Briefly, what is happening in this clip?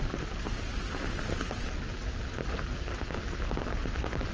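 Steady rain falling.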